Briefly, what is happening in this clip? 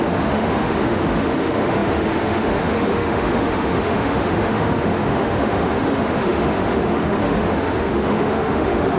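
Rescue helicopter hovering close by: a loud, steady rotor and engine rumble.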